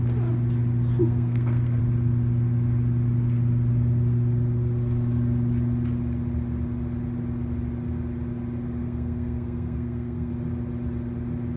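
Steady low hum with a few layered tones, dropping a little in level about halfway through, with a few faint ticks over it.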